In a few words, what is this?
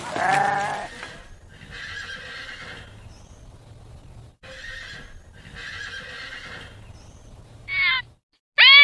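animal calls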